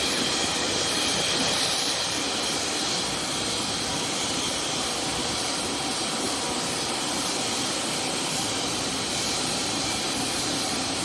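Steady, loud rushing noise with a high whine from a Boeing 747 powered up for a landing gear swing test while its main gear extends. No separate clunks from the gear stand out.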